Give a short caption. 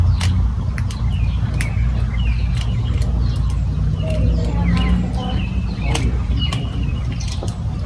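Small birds at a feeder chirping and calling in short, scattered notes, fairly faint. Sharp clicks are scattered throughout over a steady low rumble.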